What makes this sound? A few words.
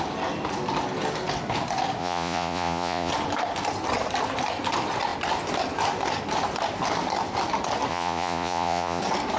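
horse hooves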